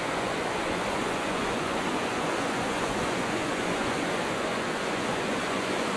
Scarborough, UK - Autumn, North Bay, Scarborough, UK
Binaural field recording of North Bay, Scarborough, UK. A very windy day with rough sea.
13 October 2012, 06:00